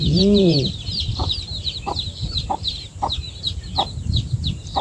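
Birds chirping quickly and without a break in short high notes, with a lower cluck-like note repeating about every two-thirds of a second. A brief low hum rises and falls about half a second in.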